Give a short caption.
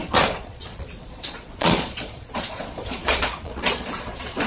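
Flat plastic weaving strips rustling and crinkling under the hands as a plastic bayong bag is woven and trimmed, in irregular scrapes and crackles with a few sharper snaps.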